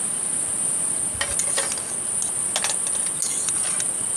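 A steady high-pitched chorus of night insects, with a few light clicks and taps of chopsticks and tableware scattered through it, the sharpest about three and a half seconds in.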